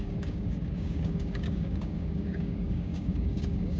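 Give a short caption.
Airliner's engines running steadily: a low rumble with a constant hum, broken by scattered small clicks.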